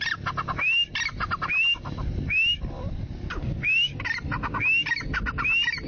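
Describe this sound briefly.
Grey francolin (teetar) calling.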